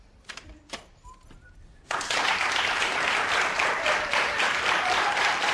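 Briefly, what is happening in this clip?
Two short sharp knocks.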